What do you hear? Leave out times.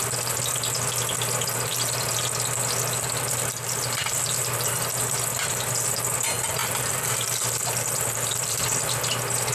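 Okoy (small-shrimp fritters) sizzling steadily as they shallow-fry in hot oil in a stainless steel pan, with a low hum underneath. Scattered sharp clicks and ticks from the metal spatula against the pan and spitting oil.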